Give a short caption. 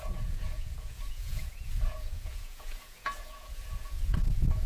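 Sliced mushrooms sizzling in a hot cast iron skillet as they are stirred, sweating out their water as they cook down. A utensil scrapes and clinks against the pan several times.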